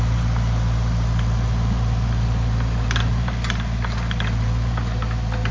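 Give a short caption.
Sany SY50U mini excavator's diesel engine running steadily at a distance while it clears saplings and brush.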